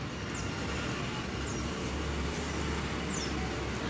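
Steady low background rumble, like distant road traffic, with a few short, falling high chirps from a small bird.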